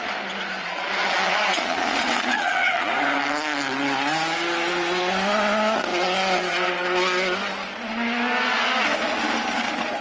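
Rally car engines revving hard through a tight bend, pitch rising and falling with throttle and gear changes. The sound breaks off abruptly about six seconds in and another run of revving takes over.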